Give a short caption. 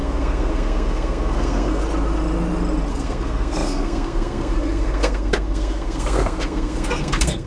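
Diesel engine of a 1975 Ford 550 tractor-loader-backhoe running steadily while the machine works, with two brief breaks.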